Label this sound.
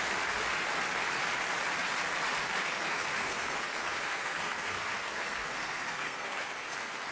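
audience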